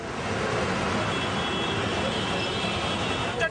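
Steady, loud street traffic noise from a busy road, starting abruptly just after the start.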